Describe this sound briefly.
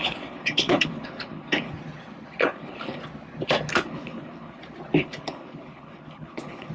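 Cardboard LEGO advent calendar box being handled and pried at for its taped flap: irregular taps, clicks and short scrapes of cardboard under the fingers.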